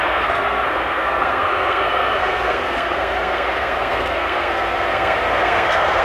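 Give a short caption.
Airbus Beluga XL's twin Rolls-Royce Trent 700 turbofans at taxi power: a steady jet rumble with a high whine, slowly growing louder as the aircraft approaches.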